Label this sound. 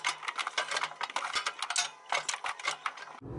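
electric kettle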